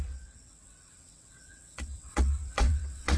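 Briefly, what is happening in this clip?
Hammer driving nails into wooden slats.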